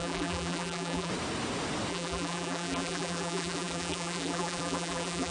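Dudhsagar Falls, a tall multi-tiered waterfall, with water pouring down the rock face in a steady, even rush.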